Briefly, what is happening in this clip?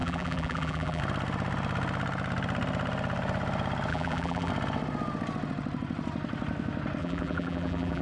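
Kubota ZT155 single-cylinder diesel engine of a two-wheel walking tractor running steadily, with a fast, even chug, while pulling a loaded trailer.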